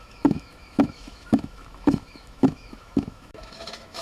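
Aluminium pot of cake batter tapped down on the floor, seven sharp knocks about twice a second that stop about two and a half seconds in. The tapping settles the batter and drives the air bubbles out before baking.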